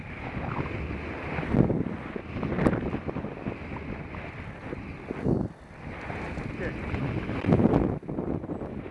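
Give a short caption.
Wind rushing over the microphone of a camera riding on a moving road bike, gusting unevenly.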